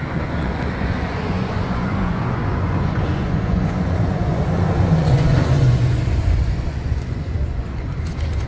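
Road traffic: a passing motor vehicle's engine hum and tyre noise swell to a peak about five to six seconds in, then fade.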